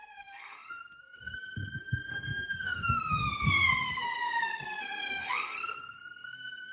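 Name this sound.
siren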